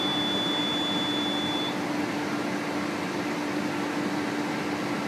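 Laser cutter's extraction fan and air system running with a steady hum. A long, high beep from the machine stops about one and a half seconds in.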